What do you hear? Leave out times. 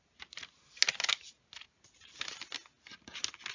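Wrapping paper rustling and crinkling as it is folded and its creases are pressed flat by hand, in irregular bursts with short pauses between.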